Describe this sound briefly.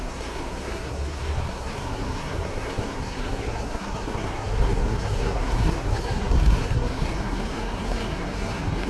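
Wind noise on the microphone of a camera carried on a moving bicycle: an uneven low rumble under a steady hiss.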